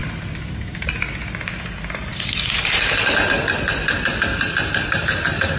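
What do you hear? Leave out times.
Plastic dominoes toppling in a chain.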